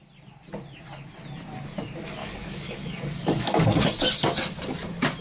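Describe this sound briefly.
Small birds chirping in the background over a low steady hum.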